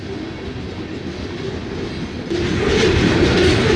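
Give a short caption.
Loaded coal cars of a unit coal train rolling past, a steady rumble with wheels clattering over the rail joints.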